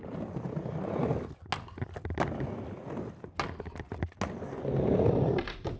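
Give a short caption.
Skateboard wheels rolling back and forth on a wooden mini ramp, the sound swelling and fading with each pass. Sharp clacks and knocks come as the board and trucks hit the coping and land on the ramp.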